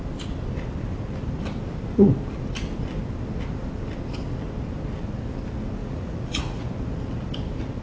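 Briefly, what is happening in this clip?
A person eating steamed king crab: faint chewing.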